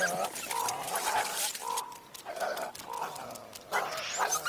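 Coyotes snarling at each other in a run of short calls, loudest at the start and again about four seconds in.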